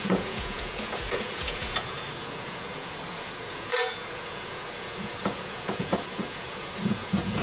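Metal clinks and knocks as a differential carrier with its ring gear is worked loose and pulled from the axle housing. One sharp ringing clank comes about three and a half seconds in, and a scraping rub of metal on metal follows near the end as the carrier comes out.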